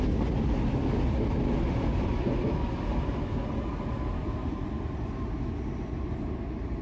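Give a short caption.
Electric commuter train passing close by, its wheels clattering over the rail joints.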